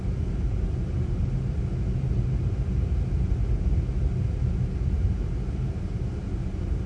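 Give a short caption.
Steady low rumble of a Ford Fiesta's engine and tyres, heard from inside the cabin while driving along a city road.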